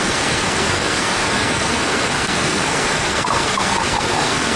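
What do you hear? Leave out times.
Portable gas stove burner hissing steadily.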